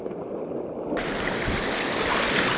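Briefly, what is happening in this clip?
Rushing river whitewater with wind buffeting the microphone, a steady noisy wash.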